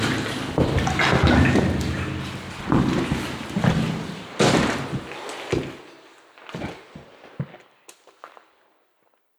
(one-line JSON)
{"title": "Ulflingen, Luxemburg - Walk out of the tunnel", "date": "2012-08-07 15:06:00", "description": "Der Klang von Schritten auf nassem und steinigem Untergrund beim Verlassen des Tunnels.\nThe sound of steps on wet and stony grounds while walking out of the tunnel.", "latitude": "50.16", "longitude": "6.04", "altitude": "541", "timezone": "Europe/Luxembourg"}